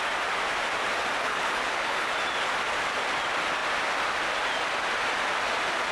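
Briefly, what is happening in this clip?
Shallow creek water rushing steadily over a flat rock shoal.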